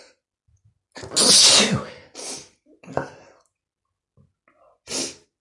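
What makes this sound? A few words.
sneeze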